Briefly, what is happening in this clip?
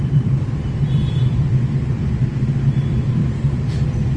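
A steady low hum and rumble that runs evenly throughout, with no sharp events.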